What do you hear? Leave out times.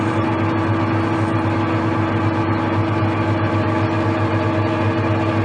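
Metal lathe running steadily while its cutting tool faces off a wheel nut, skimming the wrongly tapered seat flat so a washer will sit on it. A steady motor hum with no breaks.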